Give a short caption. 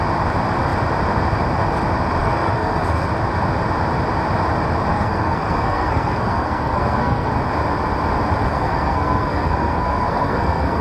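Onboard sound of a radio-controlled P-51D Mustang model in flight: the motor and propeller whine steadily, the pitch sagging slightly and recovering, over a steady rush of wind past the airframe.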